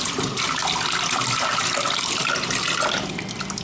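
Kitchen tap running into a pot in a stainless steel sink as hands rub and rinse it out, the water splashing in the pot; softer in the last second.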